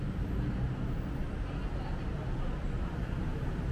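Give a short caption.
Steady city road traffic from a busy junction below, a continuous low rumble of engines and tyres, with faint indistinct voices of passers-by.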